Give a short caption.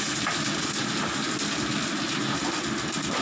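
Food sizzling steadily in a steel frying pan on a gas stove as liquid is added and stirred, with a spatula clicking against the pan a few times.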